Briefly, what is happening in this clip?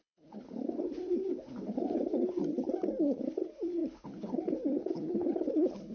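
Domestic pigeons cooing.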